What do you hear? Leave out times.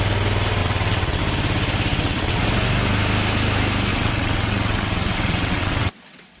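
A homemade bandsaw mill's engine runs steadily while its blade saws through a large elm log.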